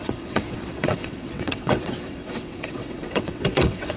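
Hands working a plastic dashboard trim strip loose from its clips: a few scattered light clicks and knocks, the loudest near the end.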